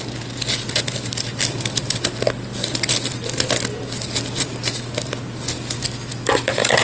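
Soft blended ice crackling and crunching as it is handled and pressed into chunks: scattered small clicks, then a louder burst of crunching about six and a half seconds in.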